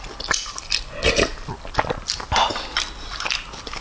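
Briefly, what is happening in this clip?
Close-miked eating sounds: biting and chewing meat, with wet mouth smacks and clicks, and a few louder slurping sips of broth from a spoon.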